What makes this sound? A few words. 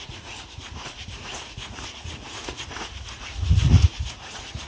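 footsteps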